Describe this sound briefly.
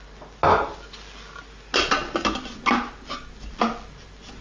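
Thermomix TM6 plastic lid being set onto the steel mixing bowl and pressed into place: a series of clunks and clicks.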